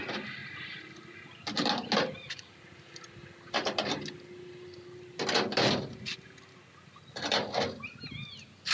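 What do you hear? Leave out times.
Hand work on the bus's sheet-metal battery-box panel as it is unfastened and taken off.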